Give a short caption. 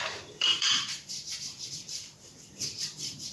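Rolling pin rolled back and forth over a slice of white bread on a wooden board, flattening it: soft rubbing with a few sharp knocks.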